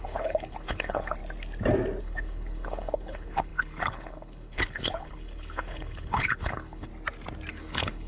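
Underwater ambience picked up by a diving camera: scattered sharp clicks and crackles and a few short gurgles of bubbles over a steady low drone.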